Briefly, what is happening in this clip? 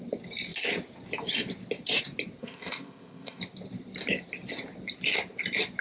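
A person chewing a mouthful of popcorn drizzled with chocolate and peanut butter.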